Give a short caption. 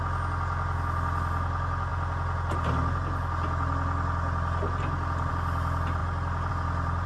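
John Deere 310E backhoe loader's four-cylinder diesel engine running steadily while the backhoe boom and bucket are worked.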